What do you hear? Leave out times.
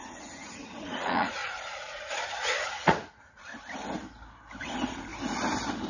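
Large electric RC cars running on a dirt track, their motors whining up and down in pitch in several waves as they accelerate and slow.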